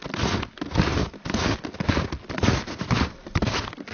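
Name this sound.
footsteps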